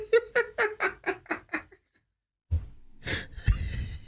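A man laughing hard in quick "ha-ha-ha" pulses, about six a second, that die away about two seconds in. After a brief dead silence a low steady hiss comes in, with a couple of soft thumps.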